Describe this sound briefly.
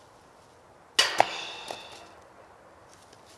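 Two disc golf putts hitting the chains of a metal basket, each a sudden jingling clank that rings and dies away.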